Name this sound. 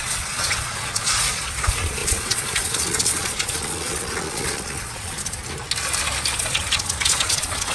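frying oil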